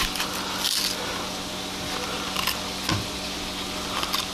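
Knife cutting and scraping the seeds and ribs out of a red bell pepper on a plastic cutting board: soft crackling and scraping with a few small clicks, and one sharp tap about three seconds in.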